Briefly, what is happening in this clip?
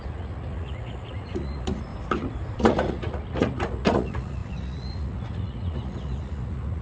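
A few knocks and clunks.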